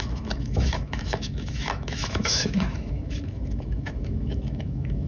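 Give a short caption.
Pokémon trading cards being handled and slid through the hands.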